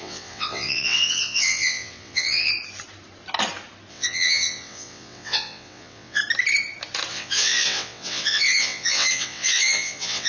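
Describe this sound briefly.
A drinks vending machine being worked by a capuchin monkey: clinks, clicks and clatter from coins, buttons and the machine.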